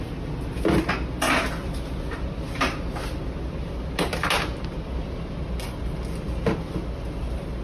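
Kitchen handling sounds: about six separate knocks and clatters of containers and food packaging, the loudest about half a second in, over a low steady hum.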